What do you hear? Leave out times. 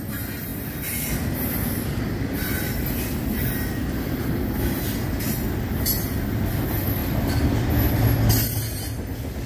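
Double-stack intermodal railcars rolling past on a superelevated curve, their wheels squealing again and again over a steady rumble and clatter.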